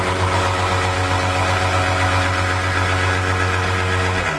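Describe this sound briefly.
A 1x30 belt sander running steadily, its motor humming loud and even, while a knife blade held in a C-clamp is dabbed against the belt at the platen edge to grind a rock pattern into the steel.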